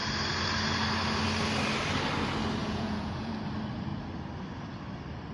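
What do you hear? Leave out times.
Road traffic: a motor vehicle passing close by.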